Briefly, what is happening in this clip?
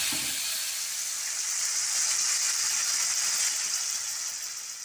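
Oil sizzling in a wok as tempeh, chilli sambal and lemon basil are stir-fried, with the metal spatula scraping and knocking against the pan.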